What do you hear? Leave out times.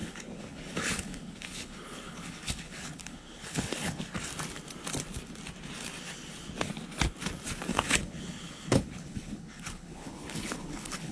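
A bag being handled and opened by hand, rustling and crinkling, with scattered small clicks and knocks of items being moved.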